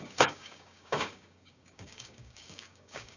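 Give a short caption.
Foil-wrapped trading card packs crinkling and rustling as they are taken out of a cardboard hobby box and stacked, with irregular sharp crackles and clicks.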